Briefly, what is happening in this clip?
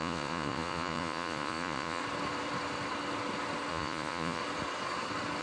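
Sur-Ron X electric dirt bike's motor and drivetrain whining steadily at a constant cruising speed, with wind rumbling heavily on the microphone.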